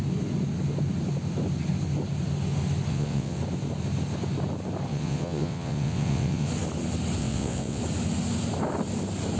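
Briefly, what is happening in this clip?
Catamaran ferry's engines droning steadily as it gets under way, with wind buffeting the microphone and the rush of the wake.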